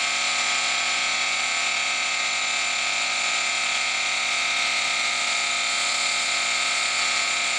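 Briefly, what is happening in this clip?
Handheld cordless tire inflator's compressor running steadily while inflating a car tire, heard as a faint, even hum.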